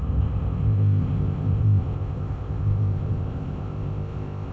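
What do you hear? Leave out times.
Low, steady rumble of car and truck engines in traffic moving slowly through a signalled intersection.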